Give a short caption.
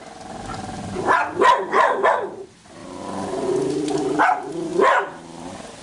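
Dogs barking in quick runs of sharp barks, worked up by the rain.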